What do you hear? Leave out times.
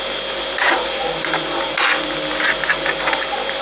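Hands working cabbage leaves and rice filling in a metal pan.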